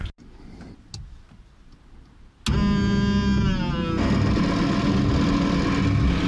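Citroën BX 14 RE heard from inside the cabin: about two and a half seconds in, a whine starts suddenly and falls in pitch for over a second. It gives way to a steady mechanical running sound with a hiss while the single windscreen wiper sweeps and the washer jets on its arm spray.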